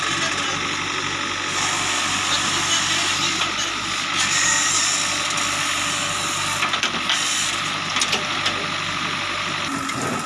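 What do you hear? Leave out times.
JCB 3DX backhoe loader's diesel engine running steadily with a steady high whine.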